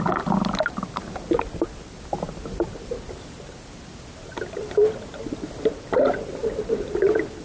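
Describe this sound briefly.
Water splashing, sloshing and gurgling around a camera moving in and out of river water, with scattered knocks and clicks in two bursts of activity.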